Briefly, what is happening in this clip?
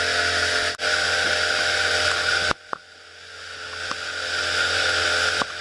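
Pontoon boat's outboard motor running steadily under way, a low hum under a broad rushing hiss of wind and water.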